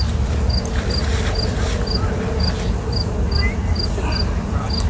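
A cricket chirping in a steady rhythm, about two short chirps a second, over a low steady rumble.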